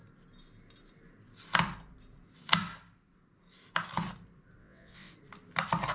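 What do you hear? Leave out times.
Kitchen knife slicing bitter gourd into strips on a wooden cutting board.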